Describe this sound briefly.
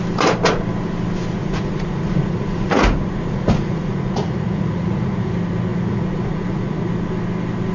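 A small freezer's door and foil takeaway trays being handled.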